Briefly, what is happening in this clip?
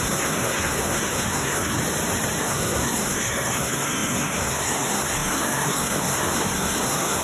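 Waterfall draining Lake Agnes, pouring steadily: a constant, even rush of falling water.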